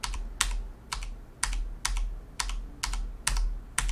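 Computer keyboard keys tapped one at a time, about two a second. A shortcut (Shift and minus) is pressed over and over to step through the layer blend modes.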